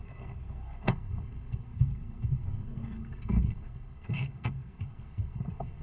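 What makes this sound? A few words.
vehicle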